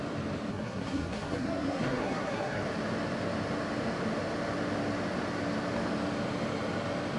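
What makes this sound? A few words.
subway train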